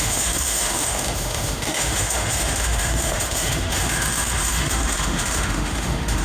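Metal shopping cart rolling steadily over a polished concrete floor, its wheels rumbling and the wire basket rattling.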